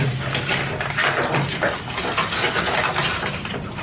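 Rustling and light irregular clicking of a coiled white power cable being unwound from its paper wrapping and handled on a table. A short hummed voice sounds right at the start.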